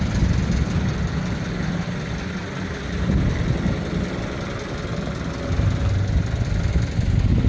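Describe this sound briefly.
City street ambience: road traffic running past, heard as a steady low rumble with a few brief louder bumps.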